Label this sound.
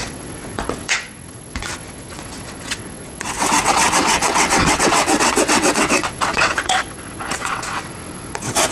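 hand saw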